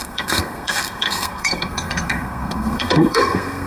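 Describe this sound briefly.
Ratchet wrench clicking as the small E5 external-Torx bolt holding the ABS wheel-speed sensor is turned out.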